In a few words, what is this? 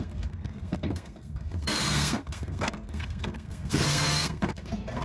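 power tool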